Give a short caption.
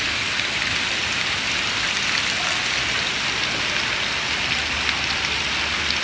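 Steady hiss of running and spraying water in a water-park splash pool, water pouring down a plastic slide and pattering on the pool's surface.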